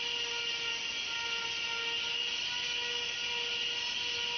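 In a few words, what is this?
orbital sander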